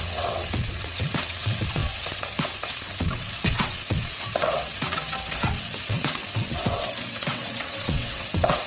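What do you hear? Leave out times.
Chopped onion and chilies sizzling as they are stir-fried in a nonstick wok, with a wooden spatula scraping and tapping against the pan over a steady frying hiss.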